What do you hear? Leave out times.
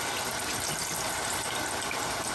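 Chicken wings deep-frying in a saucepan of hot oil: a steady sizzle with light crackles.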